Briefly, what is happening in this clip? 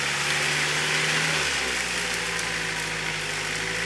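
Jeep Wrangler YJ engine driving off-road through mud and grass, its pitch rising and falling again and again as the throttle is worked.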